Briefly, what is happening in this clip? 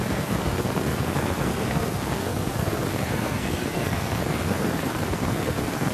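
Steady, even hiss like static, with nothing standing out from it.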